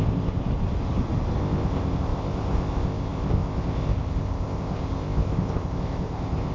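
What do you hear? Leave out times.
Heavy wind buffeting on the microphone and water rushing past the hull of a bass boat running at speed.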